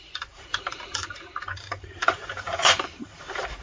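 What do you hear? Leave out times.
Small scattered clicks and taps from a 1:18 scale diecast Mercedes E-Class model car being handled, its opening doors and bonnet being worked.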